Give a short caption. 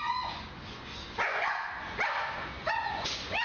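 Shepherd dog barking repeatedly, in quick runs of two or three barks, at a man agitating it during protection training.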